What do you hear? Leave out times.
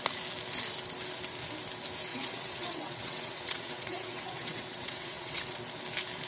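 Sliced garlic sautéing in hot oil in a frying pan: a steady sizzle with fine crackles throughout.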